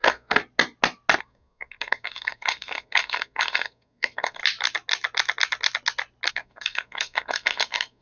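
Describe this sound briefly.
Kinder Joy plastic egg halves and their foil seal being handled and peeled back. The sound is a run of sharp clicks and crinkly crackling, with short pauses between.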